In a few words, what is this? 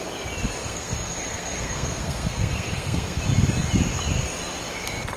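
howler monkey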